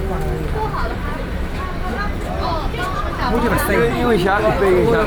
Sichuan Road, Shanghai - walking in the Street
walking in the Street, Binaural recordings, Zoom H6+ Soundman OKM II
Huangpu, Shanghai, China, 2 December, ~12:00